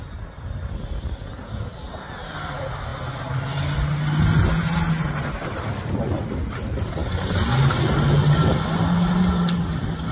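Comp safari buggy's engine revving hard off-road, its note held high twice a few seconds apart, with dirt and sand thrown by the tyres.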